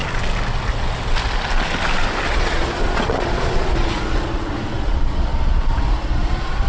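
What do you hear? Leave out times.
Wind buffeting the microphone over a Range Rover SUV driving through mud and snow.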